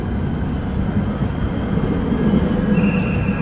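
Hakodate city tram car 9602 passing close by, its wheels rumbling on the rails and growing louder to a peak just past midway. About three seconds in a high, steady wheel squeal joins the rumble.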